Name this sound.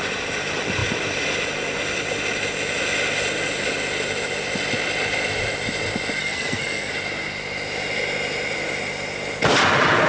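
firework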